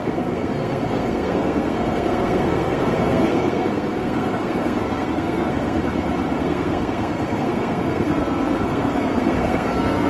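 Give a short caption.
Overburden belt conveyor running: a steady mechanical rumble of belt and idler rollers with a faint whine on top.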